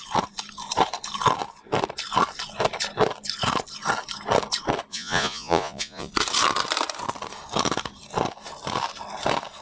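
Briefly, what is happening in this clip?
A person biting and chewing white crushed ice close to the microphone.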